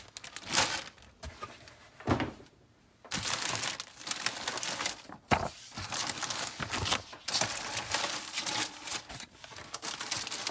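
Clear plastic bags holding styrene sprues crinkling and rustling as they are handled and shifted in the kit box, with a brief pause about two seconds in and a sharp click about five seconds in.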